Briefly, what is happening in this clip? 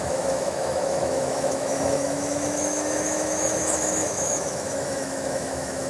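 Car engine and road noise while driving.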